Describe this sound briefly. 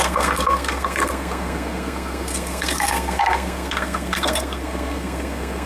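Watermelon juice poured from a stainless steel pot into glass tumblers over ice cubes, splashing and trickling in three short bouts as each glass is filled.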